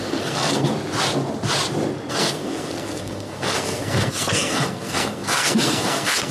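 Irregular soft rustles and scuffs of people moving about and handling a freshly sawn log, with footsteps among them. The chainsaw mill is not running.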